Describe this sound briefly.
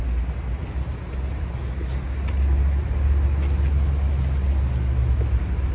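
Road traffic: cars passing on a city avenue, a steady low rumble that swells and eases.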